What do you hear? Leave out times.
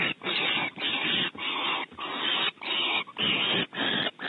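Barn owl nestlings' begging calls.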